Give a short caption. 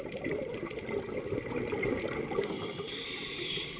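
Scuba diver breathing through a regulator underwater.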